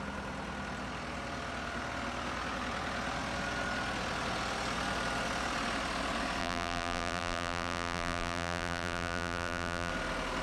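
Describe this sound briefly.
SkyTrak telehandler's diesel engine idling steadily, growing gradually louder as the engine compartment gets closer.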